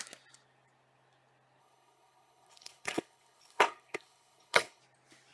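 Trading cards in rigid plastic top loaders and sleeves being handled and set down, giving a few sharp plastic clicks: one just after the start, then three about a second apart in the second half, over a faint steady low hum.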